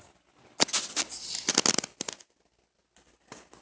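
Scattered rustles and clicks from handling the recording device, loudest about two seconds in.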